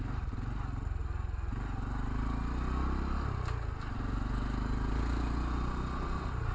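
Honda Trail 125 (CT125) motorcycle's air-cooled single-cylinder engine running steadily while the bike is ridden at low speed, its note shifting about three seconds in.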